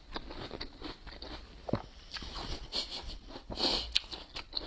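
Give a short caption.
A person biting into and chewing a crisp, very juicy yacon root, with wet crunching and crackling throughout and several louder bites.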